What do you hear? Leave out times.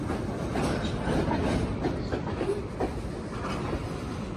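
A freight train of tank cars rolling past, a steady rumble of wheels on rail broken by irregular sharp knocks.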